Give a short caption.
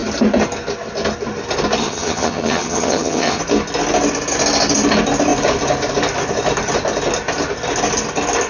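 Electric hand mixer running, its beaters whirring through creamed butter, sugar and egg yolk and clicking against the stainless steel bowl.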